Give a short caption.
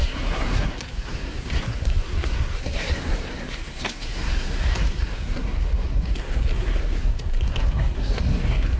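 Wind buffeting the microphone of a chest-mounted camera on a fast mountain bike descent, a heavy low rumble, with the tyres rolling over a dirt trail and frequent sharp knocks and rattles from the bike over bumps.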